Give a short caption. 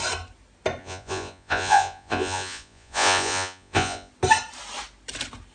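Wood rasp filing the curved end of an aluminium bar held in a bench vise.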